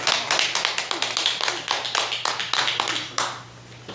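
Hand clapping in applause: single, evenly spaced claps at about four a second, fading out after about three and a half seconds.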